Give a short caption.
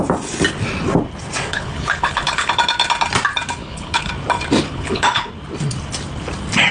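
Utensils clinking and scraping against bowls and dishes during a meal, in many short sharp clicks.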